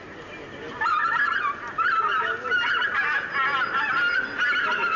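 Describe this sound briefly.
A flock of geese honking continuously in many overlapping calls: a recorded goose-flock call played back as a hunting lure.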